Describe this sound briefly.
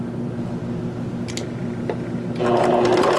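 Select 1546 electric sewing machine zigzag-stitching.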